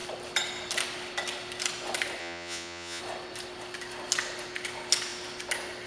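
Light irregular clicks and ticks from the hand-cranked vise handwheel and screw of a Kalamazoo 8-3/4" x 18" horizontal band saw, a few strikes a second, over a faint steady hum.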